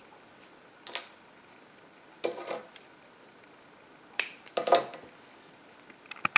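Metal scissors being handled and snipping yarn ends from a crocheted piece: a few sharp, separate clicks and snips with quiet pauses between. The sound stops abruptly near the end.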